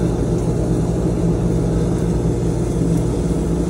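A steady low hum with a faint hiss, a kitchen appliance running; a deeper tone within the hum stops a little after three seconds in.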